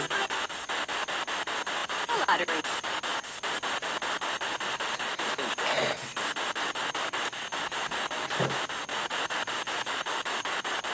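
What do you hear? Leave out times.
Spirit box sweeping through radio stations, played through a Bluetooth speaker: a steady hiss of static chopped into rapid, even clicks, with short scraps of broadcast voices breaking through now and then. One scrap is taken by the uploader for a spirit answering 'yes friend'.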